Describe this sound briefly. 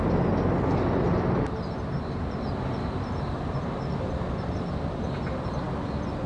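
Steady outdoor background rumble with a faint low hum.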